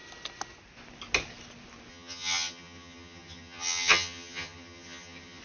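Wooden chopsticks and apple wedges tapping, knocking and scraping against a metal cake tin as the slices are set in place. There are light clicks, then a few knocks and two short scrapes, with the sharpest knock about three and a half seconds in.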